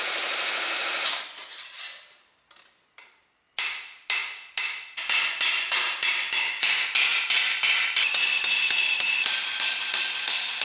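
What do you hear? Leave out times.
A belt grinder runs as a steel plate is ground against it.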